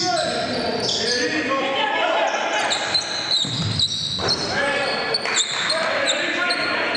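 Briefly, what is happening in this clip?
A basketball dribbled and bouncing on a hardwood gym floor, mixed with players' voices calling out, all echoing in a large gym.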